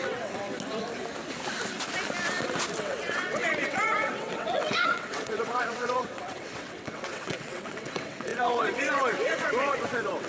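Shouts and calls from high-pitched young voices during play on a football pitch, coming in two spells, one in the middle and one near the end, over open-air background noise. A single sharp knock comes about a second in.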